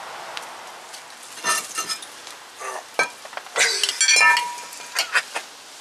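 Metal brake parts clinking and knocking together as they are handled and set down, a string of sharp clinks starting a couple of seconds in, one with a short ringing note.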